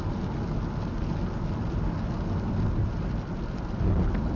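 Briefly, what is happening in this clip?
Cabin noise of a Honda Fit cruising on a wet expressway: a steady low rumble of tyres on the wet road and the car running, picked up inside the car.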